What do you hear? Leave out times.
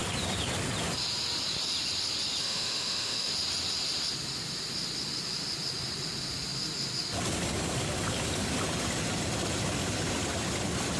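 Water trickling and pouring steadily.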